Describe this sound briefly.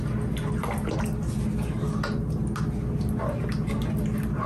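Wooden spoon stirring a thick tomato and ground-beef sauce in an enamelled cast-iron pot: wet squelching with scattered light scrapes and clicks, over a steady low hum.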